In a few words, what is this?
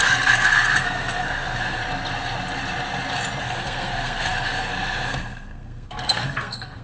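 target carrier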